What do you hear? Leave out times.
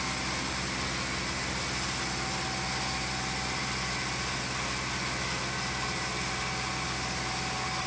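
The engine of a Mobile Dimension portable sawmill running steadily.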